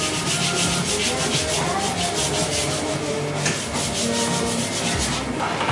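Quick, rhythmic rubbing strokes, about seven a second, from hands pressing and smoothing pastry dough into a metal springform pan. The strokes stop about three and a half seconds in.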